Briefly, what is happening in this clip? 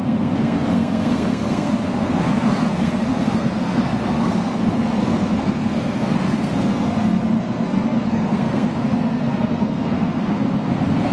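A beginner box stock outlaw kart's small single-cylinder four-stroke engine running hard at race speed, heard from a microphone on the kart. It is a steady, loud drone.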